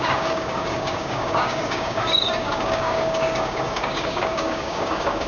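Steady rumbling noise of a metro station, with a constant thin whine over it and faint scattered clicks.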